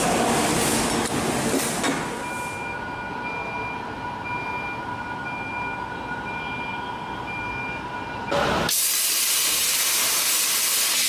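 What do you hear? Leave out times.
CNC laser cutter cutting 18 mm brass plate: the assist-gas jet blowing through the cut makes a loud, steady hiss.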